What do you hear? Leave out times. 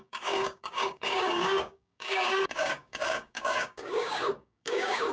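Abrasive paper rubbed by hand over the rusty metal body of an old car horn.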